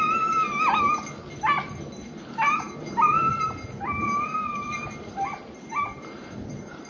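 Rabbit hounds baying on the trail of a rabbit: a string of about eight drawn-out cries and short yelps, growing fainter toward the end.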